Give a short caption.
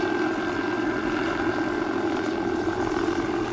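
Scale model Bell AH-1 Cobra helicopter with a small gas-turbine engine in flight: a steady turbine whine with main-rotor noise.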